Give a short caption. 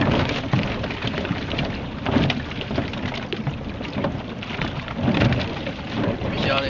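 Boats' outboard motors running at a dock, a dense, uneven noise, with indistinct voices in the background.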